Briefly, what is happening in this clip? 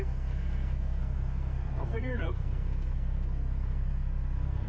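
Semi truck's diesel engine running steadily at low speed while the rig is maneuvered backward.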